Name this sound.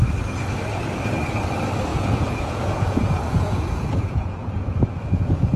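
wind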